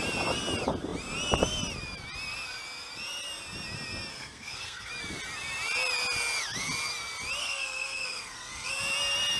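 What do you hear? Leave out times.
Brushless motors and propellers of an Eachine Aurora 90 micro quadcopter, a high-pitched whine that wavers up and down in pitch as the throttle changes.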